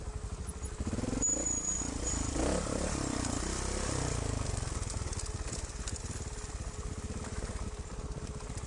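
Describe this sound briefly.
Trials motorcycle engine ridden slowly over rough ground.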